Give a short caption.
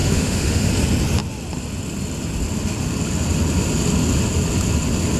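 Steady cabin noise of an Airbus A380 taxiing with its engines running, heard from inside the passenger cabin.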